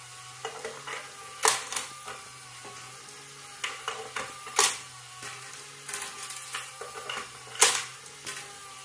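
Coins clinking as a parrot picks them up with its beak and drops them into a coin-bank toy: a scatter of sharp metallic clicks, the loudest about one and a half, four and a half and seven and a half seconds in, over a steady hum.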